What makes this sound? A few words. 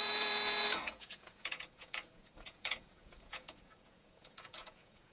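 milling machine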